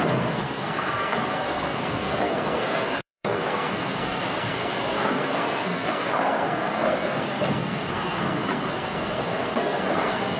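1868 steam beam engine running, with a steady mechanical clatter and hiss from its rods and valve gear. The sound breaks off for an instant about three and a half seconds in.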